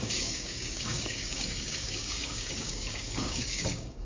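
Water running from a tap into a sink while hands are washed under it. The tap shuts off about four seconds in.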